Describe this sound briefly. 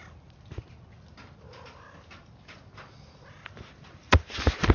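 A cat pouncing and landing on wooden deck boards.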